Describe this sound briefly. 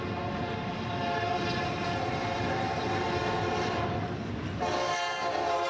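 BNSF double-stack intermodal train rolling past close by, a steady rumble and clatter of wheels over the rail joints.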